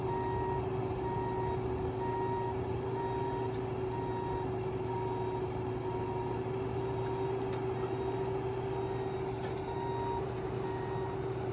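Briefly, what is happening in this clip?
Bobcat E26 mini excavator engine and hydraulics running with a steady drone and whine while its travel alarm beeps rapidly and evenly as the machine tracks on the trailer's steel ramps.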